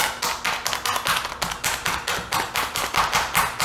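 A fork rapidly stabbing through the plastic film lid of a microwave rice pack, sharp taps about six a second, punching vent holes before microwaving.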